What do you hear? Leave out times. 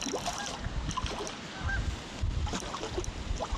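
Wind rumbling on the microphone, with scattered light clicks and a few short honking bird calls.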